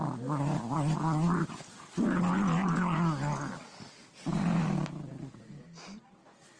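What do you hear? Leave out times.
Puggle growling in a warbling, gremlin-like voice while it mouths and plays with a toy.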